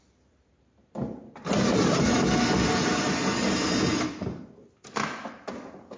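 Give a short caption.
Red cordless drill-driver running, undoing the screws that hold the plastic front wheel arch liner of a Fiat Punto.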